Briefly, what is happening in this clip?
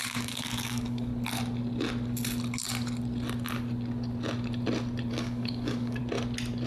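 Close-up chewing of crunchy homemade nacho chips.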